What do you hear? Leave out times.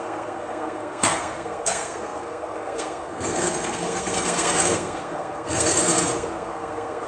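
A bench drill press starts up and runs with a steady motor hum.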